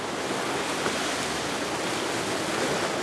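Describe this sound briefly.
Rough inlet water rushing and splashing as a large motor yacht's hull crashes through the chop.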